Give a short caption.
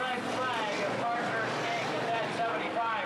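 Race car engines running and revving around a dirt speedway, rising and falling in pitch.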